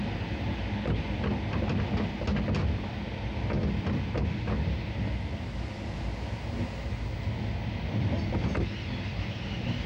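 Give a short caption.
Finnish Intercity passenger train running along the track, heard from inside the train.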